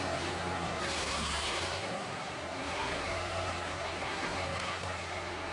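A heavy machine's engine running steadily, with a brief loud hiss and squeal about a second in.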